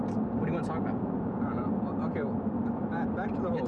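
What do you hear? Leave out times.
Steady low drone of road and engine noise inside the cabin of a moving car.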